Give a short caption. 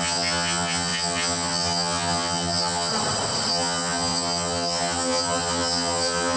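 Wild singing insects, crickets or katydids, in a steady, evenly pulsing high-pitched chorus.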